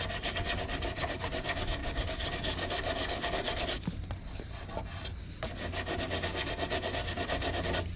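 An 80-grit sanding disc rubbed by hand over a fibreglass bumper in quick, short back-and-forth strokes, sanding down a small blemish in the fibreglass. The rubbing stops for about a second and a half in the middle, then picks up again.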